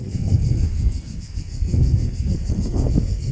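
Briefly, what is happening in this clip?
Insects chirring in a fast, even pulse over gusts of wind buffeting the microphone.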